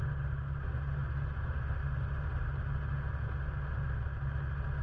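Snowmobile engine running steadily while riding, a continuous low drone heard from a camera mounted on the machine.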